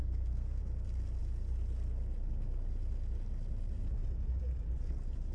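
Fishing boat's engine running steadily, a constant low drone with no change in pitch.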